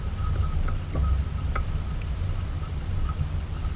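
Wind buffeting the microphone: a steady low rumble, with a faint thin high tone coming and going behind it.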